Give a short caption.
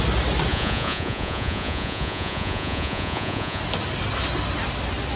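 Woodmaster automatic corner-block cutting and drilling machine running steadily.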